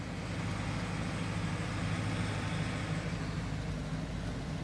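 Volkswagen Kombi van's engine running steadily on the move, heard from inside the cabin as a low, even hum under road noise.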